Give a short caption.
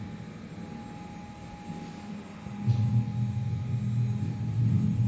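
A Dyson vacuum cleaner starts with a sudden burst and runs, with a steady high whine over a lower drone that rises and falls.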